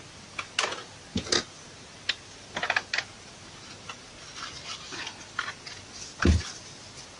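Paper card and a glue stick being handled on a cutting mat: a scattering of small clicks and taps, then one louder thump near the end.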